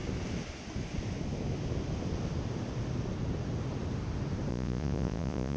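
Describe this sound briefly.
Surf breaking and washing up a sandy beach, with wind buffeting the microphone in a steady low rumble.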